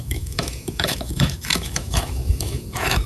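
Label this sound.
power tool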